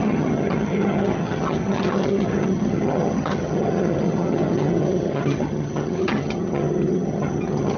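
A steady mechanical hum, a low drone with a faint high whine over it, with scattered knocks and clatters; one sharp knock about six and a half seconds in stands out.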